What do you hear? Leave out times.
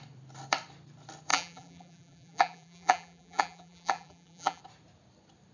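Kitchen knife chopping garlic on a wooden cutting board.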